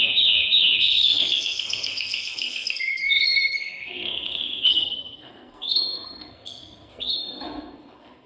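Excited male canary singing: a run of repeated falling notes, then a fast rolling trill, then shorter separate notes that thin out and fade near the end.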